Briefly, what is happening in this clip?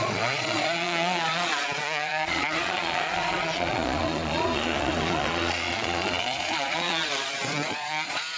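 Underbone racing motorcycles running on a dirt track, their engines revving up and falling off again and again as the bikes ride through a corner and pass by.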